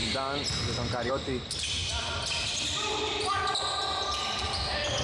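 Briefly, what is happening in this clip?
A basketball bouncing on an indoor court as players dribble and pass during a game, with players' voices calling out. The sound echoes in a large hall.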